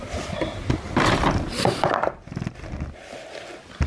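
Handling noises: rustling and light knocks, the loudest cluster about midway, then a small plastic food bowl set down on a table with a thunk near the end.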